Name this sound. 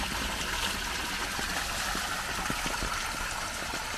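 running water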